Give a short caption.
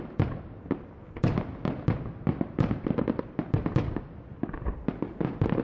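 Fireworks finale.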